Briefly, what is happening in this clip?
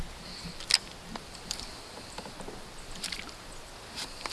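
Baitcasting rod and reel in use during a cast.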